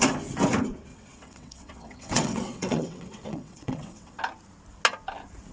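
Irregular clicks, knocks and rustles from hands handling the controls and bodywork of a small home-built ride-on mower; the engine is not running.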